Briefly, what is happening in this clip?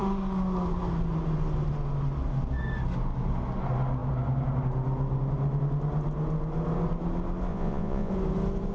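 VW Scirocco's engine heard from inside the cabin at track pace, its pitch climbing and dropping several times as the car accelerates and eases off, over steady road and wind noise.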